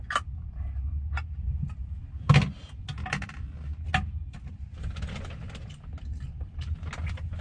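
Sharp clicks and taps of a small plastic food tray and its packaging being handled and set down, the loudest about two and a half seconds in, then a couple of seconds of crinkling and rustling, over a low steady rumble.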